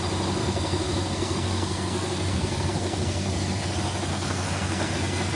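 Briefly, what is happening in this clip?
Banglamark maize combine harvester running steadily under load, its engine and threshing machinery going while shelled maize kernels pour from the unloading spout. Steady, even machine noise with no break.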